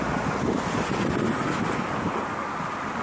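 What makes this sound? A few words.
wind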